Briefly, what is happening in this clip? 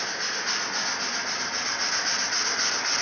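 Model steam locomotive with a LokSound sound decoder, giving a steady rhythmic chuffing and hiss from its on-board speaker over the running of its wheels on the rails.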